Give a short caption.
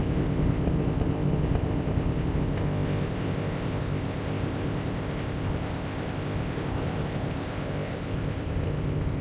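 The four brushless motors and propellers of a Blade 350QX quadcopter, heard from a camera mounted on the quad, give a steady buzzing hum.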